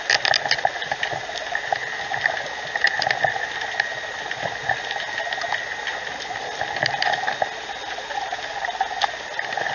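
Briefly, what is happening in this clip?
Underwater ambient sound heard through a submerged camera.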